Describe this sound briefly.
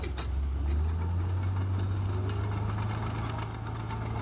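Diesel engines of a crawler bulldozer and an excavator working earth.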